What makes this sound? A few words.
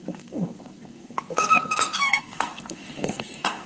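squeaky toy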